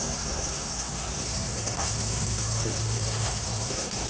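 Slices of Spam sizzling faintly on a hot gas grill, a steady hiss over a low hum, with a couple of faint clicks about two seconds in and near the end.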